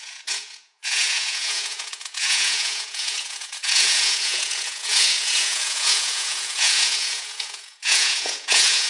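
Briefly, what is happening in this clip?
Small plastic beads rattling and clattering as a plastic scoop stirs through them in a plastic tray. A few separate clicks come first.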